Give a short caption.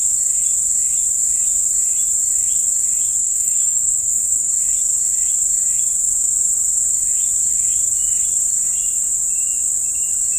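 Steady, high-pitched chorus of insects, shrilling without a break.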